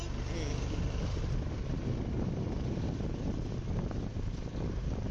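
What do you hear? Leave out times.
Wind buffeting the microphone over the steady rumble of a vehicle travelling along a road, heard from on board.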